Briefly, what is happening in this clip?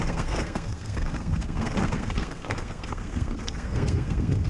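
Specialized Stumpjumper mountain bike riding down a dirt trail: tyres rumbling over loose ground and the bike rattling and clattering over roots and stones, with wind buffeting the action-camera microphone.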